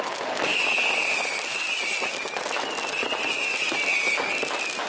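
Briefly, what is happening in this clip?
Dense New Year's Eve fireworks: rockets and firecrackers crackling and popping continuously, bangs overlapping without a pause. A high, warbling tone wavers above the crackle.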